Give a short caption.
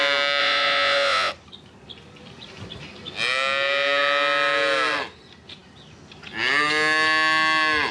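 Black-and-white calves mooing loudly, calling for their dinner.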